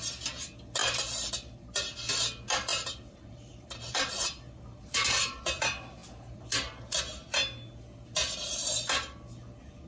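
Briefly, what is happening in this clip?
Stainless steel slotted spoon clinking against the sides and bottom of a stainless steel stock pot as it stirs milk in up-and-down strokes.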